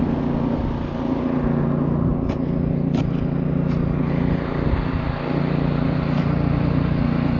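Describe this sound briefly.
Gas-engined tracked two-stage snowblower running steadily at working speed.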